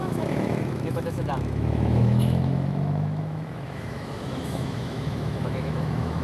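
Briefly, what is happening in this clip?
Road traffic at a street intersection: vehicle engines running and passing continuously, with people talking nearby, their voices indistinct.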